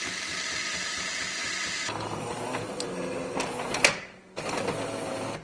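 Jura E8 super-automatic espresso machine running its cappuccino cycle: a steady mechanical whirring and hissing that changes tone about two seconds in, with a sharp click about four seconds in, a short pause and a brief resumption.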